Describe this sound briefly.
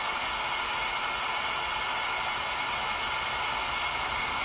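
Handheld hair dryer blowing steadily, a constant whooshing hiss, heating shrink tubing down tight over a spliced power cord.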